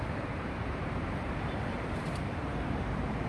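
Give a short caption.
Steady rumble and hiss of road traffic in the background.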